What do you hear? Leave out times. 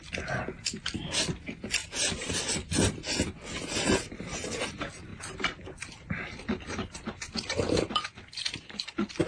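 Noodles being slurped and chewed in big mouthfuls, wet sucking and smacking in irregular bursts, with chopsticks tapping and scraping on the ceramic plates.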